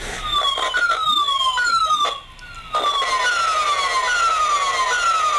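Inductive tone probe (toner amplifier) held against a telephone punch-down block, sounding the tracing tone it picks up from the pair. The tone is a loud, repeating falling chirp, a little more than one a second, that drops out briefly about two seconds in as the probe moves.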